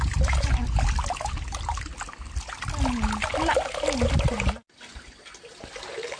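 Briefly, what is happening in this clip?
Water trickling and splashing over a heavy low rumble, with many small irregular splashes.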